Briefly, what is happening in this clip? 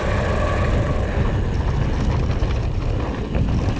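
Wind rumbling on the bike-mounted camera and tyres rolling over gravel as an electric mountain bike rides down a mountain track.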